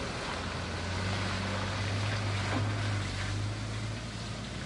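Nissan Diesel CDA260 truck's six-cylinder turbo diesel engine running as the truck pulls away, a steady low hum under an even rushing noise.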